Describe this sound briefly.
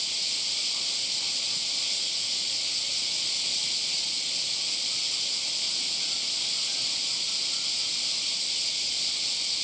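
Chorus of summer cicadas: a dense, high, steady hiss that holds without a break.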